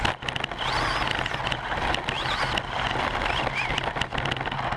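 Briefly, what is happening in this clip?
Radio-controlled short course buggy driving hard on a dirt track, heard from a camera mounted inside its body: drivetrain whine, tyres and shell rattling over the dirt.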